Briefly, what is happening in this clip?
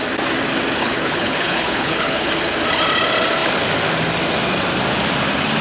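Heavy-haulage truck and low-loader trailer carrying a catamaran driving past: a steady engine and tyre rumble.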